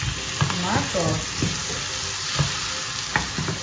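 Chopped onion and tomato sizzling in a hot frying pan while a spoon stirs them, with a steady hiss and several light knocks and scrapes of the spoon against the pan.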